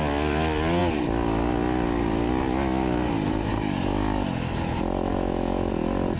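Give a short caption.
Off-road motorcycle engine under load, revving up and down continuously as the rider rides the trail.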